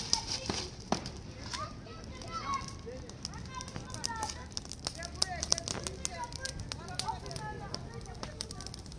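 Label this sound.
campfire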